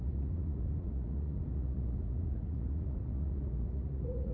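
Steady cabin noise of an Airbus A321neo on approach, heard from a window seat over the wing: a deep rumble of engines and airflow. A faint steady hum comes in near the end.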